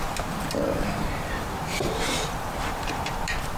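Scattered light clicks and taps of hands handling wiring and small hardware on top of a motorcycle engine, with one sharper knock about one and a half seconds in.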